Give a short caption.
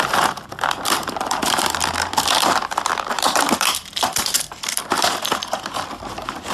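Wooden toy Shinkansen train cars being handled close to the microphone.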